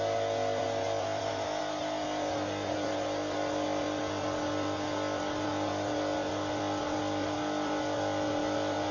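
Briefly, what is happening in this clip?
Hydraulic press pump and motor running steadily under load: an even, loud hum made of several held tones.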